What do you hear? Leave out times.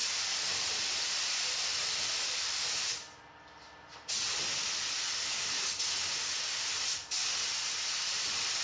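Iwata AirGunsa spray gun with a 1.3 mm nozzle hissing steadily as it sprays clear coat in long passes.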